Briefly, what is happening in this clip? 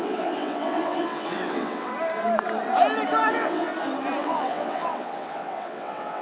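Indistinct overlapping voices of a rugby stadium crowd and players, with no clear words.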